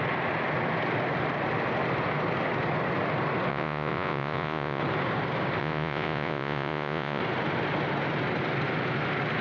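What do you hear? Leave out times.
Rice mill running steadily: a constant, unchanging machine din while milled rice pours out of its discharge chute.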